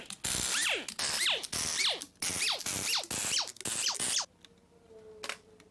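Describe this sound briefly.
Pneumatic impact wrench running the main bearing cap bolts out of a Mazda 2.3 L MZR engine block: about ten short hammering bursts, each with a whine that drops in pitch as the bolt spins free. A few lighter metal clinks and knocks follow after the wrench stops.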